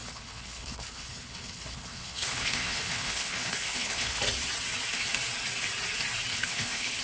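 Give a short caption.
Chicken breasts frying in oil in a frying pan.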